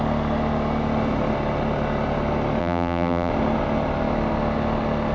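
CFMoto ATV's single-cylinder four-stroke engine running at an even speed as the quad rides along a muddy dirt track.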